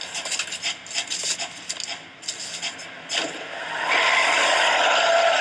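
Clicks and rattles, then a sharp knock and a loud rush of noise from a minivan pulling up fast, swelling for about two seconds and fading near the end.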